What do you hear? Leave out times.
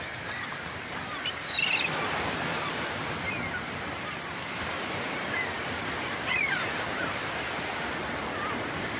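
Sea waves washing in on a shore.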